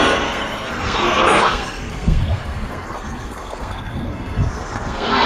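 Small waves washing up a sandy shore, with wind on the microphone. The wash eases after about a second, with a couple of brief knocks, and swells again near the end.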